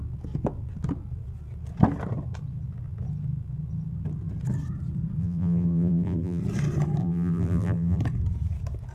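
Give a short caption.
A cardboard box being opened by hand: flaps and packaging rustling, with scattered knocks and clicks.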